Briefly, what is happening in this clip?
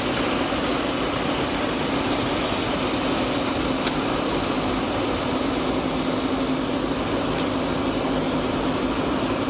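JCB 3DX backhoe loader's diesel engine running steadily as the machine digs and carries wet mud.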